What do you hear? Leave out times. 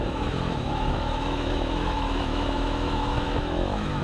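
KTM 690 Enduro R's single-cylinder engine running under way off-road.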